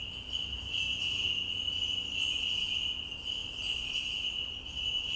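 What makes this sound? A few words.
censer bells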